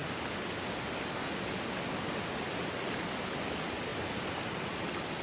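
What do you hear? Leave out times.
Waterfall: falling water making a steady, even rush with no breaks or changes.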